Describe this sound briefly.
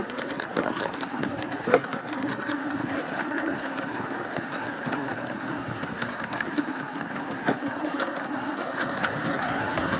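Garden railway train running along its track, heard from one of its wagons: a steady rolling rumble of wheels on rail with frequent irregular clicks and ticks at the rail joints.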